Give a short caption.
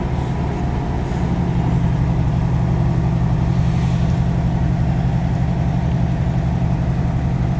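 Heavy diesel engine idling steadily.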